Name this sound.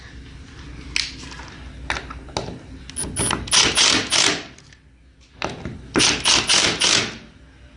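cordless driver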